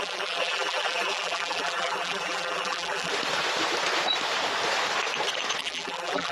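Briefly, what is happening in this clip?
Shallow river running over stones, a steady rushing.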